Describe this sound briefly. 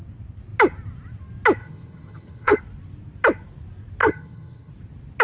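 Recorded bird call of the type sold as 'ayam tembaga', played back through a small bird-trapping amplifier and speaker.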